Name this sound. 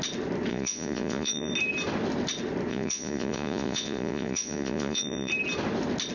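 knocking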